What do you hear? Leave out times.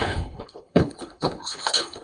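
Handling noise as the ceiling fan is picked up: knocks and rustles in several short bouts with quiet gaps between.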